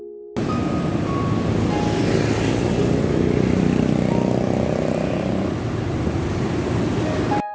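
Riding a motor scooter in city traffic: engine running and wind rushing over the microphone, a steady dense noise that starts suddenly about half a second in and cuts off just before the end.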